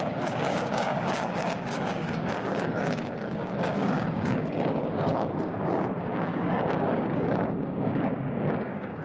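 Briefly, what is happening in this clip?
Military fighter jet engine roar during a low display pass, continuous and loud.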